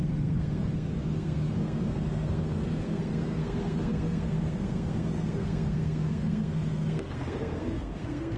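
Yamaha SVHO jet ski's supercharged four-stroke engine running steadily at speed with a constant drone, mixed with rushing water and wind. About six and a half seconds in, the sound cuts to a quieter, lower, less even engine at slow cruising speed.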